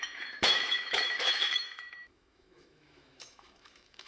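Loaded barbell with bumper plates dropped from overhead onto a lifting platform after a jerk: a heavy thud, a second bounce about half a second later, then the bar and plates ringing and rattling for about a second.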